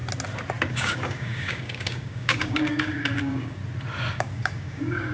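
Scattered light clicks and taps at a computer, over a low steady hum.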